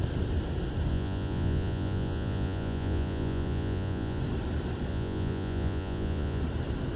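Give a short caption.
Water pouring over a concrete spillway weir and churning into the canal below: a steady, loud rush.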